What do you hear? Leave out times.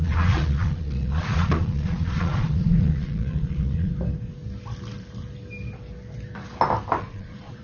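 A hand mixing and kneading rice flour with coconut milk in a plastic bowl: scattered soft clicks and squelches as the dough turns into batter.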